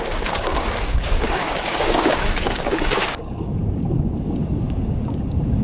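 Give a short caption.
Water splashing and sloshing.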